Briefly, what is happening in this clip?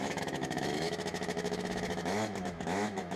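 Motorcycle engine pulling away and accelerating through the gears.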